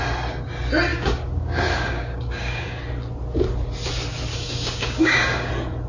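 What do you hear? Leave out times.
A woman breathing hard in repeated heavy breaths while exerting through a burpee set.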